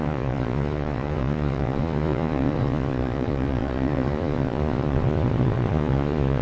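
Steady low hum under an even hiss; the hum's pitch drops slightly about halfway through.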